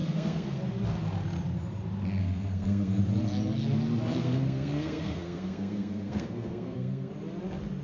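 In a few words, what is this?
race car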